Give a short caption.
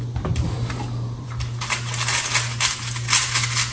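3x3 speedcube being turned very fast during a solve.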